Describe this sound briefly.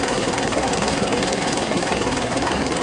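Baldwin DS44-1000 diesel switcher's engine running steadily under load as it pulls a freight train, heard close from the cab beside the long hood, together with the rumble of its wheels on the rails.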